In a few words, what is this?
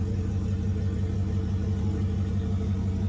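vehicle engine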